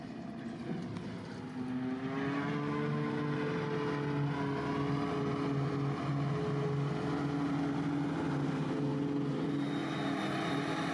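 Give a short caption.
Claas Jaguar forage harvester and tractors working a grass field: a steady engine drone from the chopping harvester and a John Deere tractor hauling a silage trailer.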